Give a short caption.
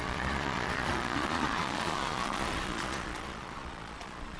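A car passing close by.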